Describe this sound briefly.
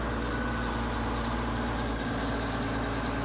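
Diesel engine of a Dresser TD20G crawler dozer running steadily.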